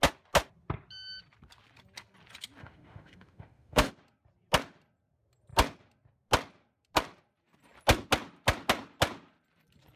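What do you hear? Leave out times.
Rapid pistol shots fired in quick pairs and strings, with short pauses between strings. A few hits on steel targets ring out briefly.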